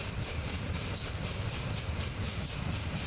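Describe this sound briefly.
Peppercorn A1 Pacific steam locomotive 60163 Tornado pulling away with a steady hiss of steam, its exhaust beats coming faster and faster as it gathers speed. In the later part its coaches roll past with a steady low rumble and wheel clatter.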